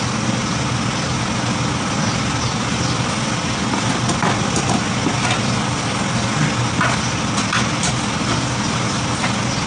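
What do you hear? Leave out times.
Scattered sharp metal clinks and taps of hand tools against engine parts, about six in all.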